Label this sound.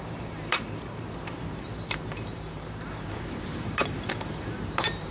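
chopping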